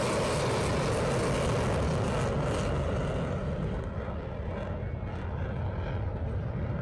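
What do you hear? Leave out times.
Fighter jet flying past, a loud jet roar.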